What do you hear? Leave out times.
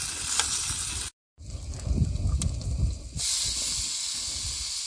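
Meat sizzling in an oiled non-stick griddle pan, a steady frying hiss, with a few sharp clicks of metal tongs on the pan.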